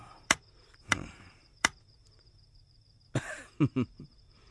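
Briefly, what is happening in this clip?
Mallet striking a chisel on a stone statue being carved: about ten sharp taps, irregularly spaced, over a steady high chirping of crickets.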